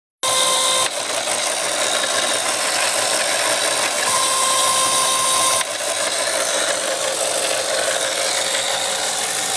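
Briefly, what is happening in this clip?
Homemade motorized wire stripper running: a heater fan motor driving the stripping rollers through a #25 chain and sprockets, a loud steady mechanical whir with a whine that comes and goes.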